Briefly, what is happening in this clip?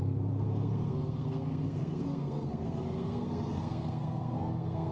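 Dirt-track race car's engine running hard, heard from inside the cockpit, its pitch rising and falling a little with the throttle.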